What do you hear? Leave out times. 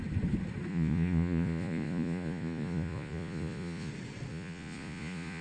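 Muffled underwater sound heard through a GoPro Hero2's waterproof housing: a low rumble with louder gurgling rushes of scuba divers' exhaled bubbles.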